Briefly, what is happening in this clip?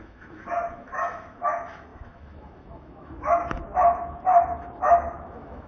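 A dog barking in four short runs of three to five barks each.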